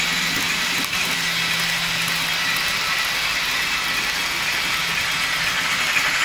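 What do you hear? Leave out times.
Model trains running on the layout track: a steady high-pitched electric motor whine over the rattle and hiss of small wheels on the rails, with a low hum that comes and goes.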